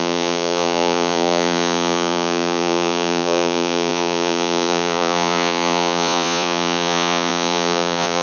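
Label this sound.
ambience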